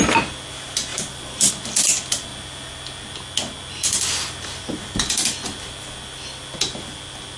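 Metal spanner clicking and clinking on a nut in short irregular bursts as the nut is tightened on a threaded puller. The puller is drawing a taper roller bearing's outer race into a mini-lathe's headstock spindle housing.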